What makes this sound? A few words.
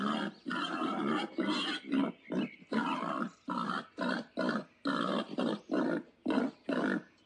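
warthog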